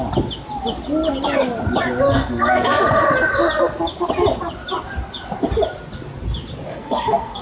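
Birds calling: many short, repeated pitched calls and chirps, thickest in the middle of the stretch.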